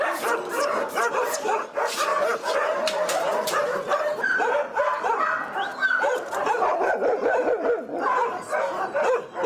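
A pack of kennel dogs barking and yelping together, many voices overlapping in a continuous chorus.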